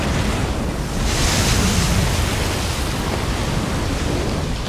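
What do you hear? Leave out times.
Steady rushing wind noise.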